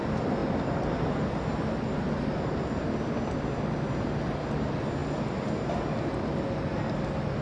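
Steady city street noise: a constant rumble of distant traffic with a faint low hum underneath.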